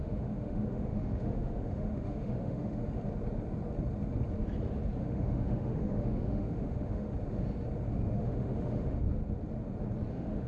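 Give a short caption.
Steady wind rushing over the microphone, mixed with road noise, during a fast downhill descent.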